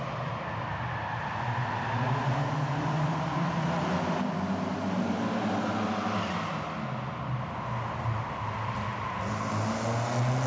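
A car's engine revving hard while being driven around a tight course, its pitch rising and falling again and again. The sound is heard across a large indoor hall.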